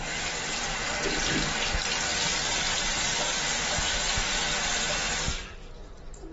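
Bathroom basin tap running, water pouring into the sink: it is turned on just after the start and shut off abruptly about five and a half seconds in.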